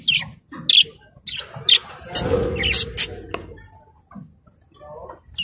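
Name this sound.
budgerigar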